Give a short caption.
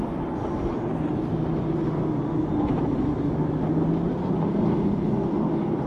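Outboard-powered boats running through the inlet: a steady engine drone mixed with the rush of water and wind.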